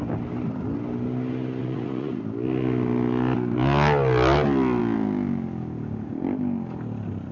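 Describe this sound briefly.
Motorcycle engine running on the move over a rough road.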